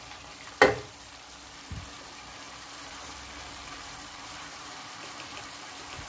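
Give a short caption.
Silicone spatula stirring chicken and spice masala in a non-stick kadai over a sizzle.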